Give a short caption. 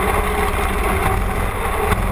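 Mini-dwarf race car's engine heard from inside the cockpit, idling steadily.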